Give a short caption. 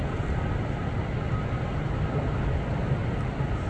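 Steady low rumble of city street traffic.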